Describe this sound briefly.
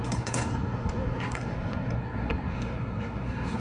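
A few faint clicks.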